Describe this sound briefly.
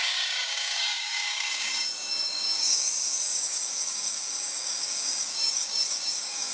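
Disc sander grinding the edge of a stainless steel ring.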